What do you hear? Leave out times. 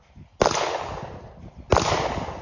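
Three pistol shots.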